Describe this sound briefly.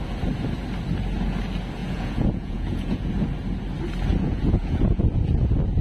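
Strong wind buffeting the microphone on a boat at sea, over the steady rush of waves and water along the hull.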